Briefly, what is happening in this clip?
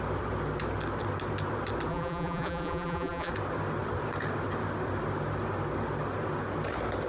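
Small hard plastic toy pieces being handled.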